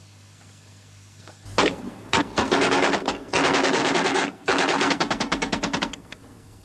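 Several bursts of rapid automatic gunfire, starting a little under two seconds in and lasting about four seconds, with a couple of single shots as it trails off.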